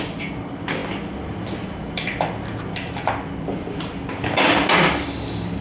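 Light plastic clicks and knocks from handling a USB power adapter and its cable while plugging it in, with two louder knocks close together about four and a half seconds in.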